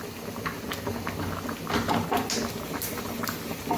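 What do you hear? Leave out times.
Thick lentil-and-vegetable curry boiling in a steel pot, its bubbles popping in many small irregular plops.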